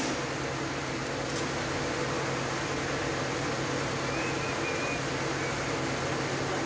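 Steady mechanical hum like a fan or air-conditioning unit, with a single sharp click about a third of half a second in.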